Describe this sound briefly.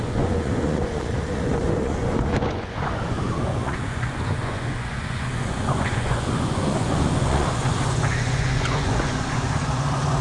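Motorcycle engine running steadily at road speed.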